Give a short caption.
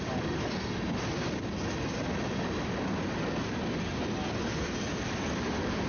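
Freight train of covered hopper cars rolling past close by: a loud, steady rumble and clatter of steel wheels on the rails, with occasional clicks.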